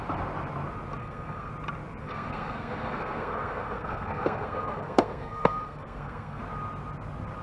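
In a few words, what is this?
catcher's mitt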